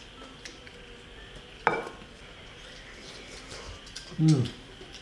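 Light clinks of a metal ladle against porcelain bowls as congee is served, a few small clicks and one louder clink a little over one and a half seconds in.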